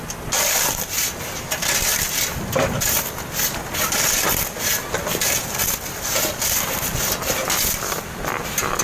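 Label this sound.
shovel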